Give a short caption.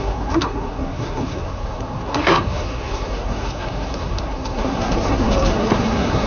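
Scattered light clicks and taps of a screwdriver and small metal parts as a freed-up part is refitted into the controls of an old Vaillant combi boiler.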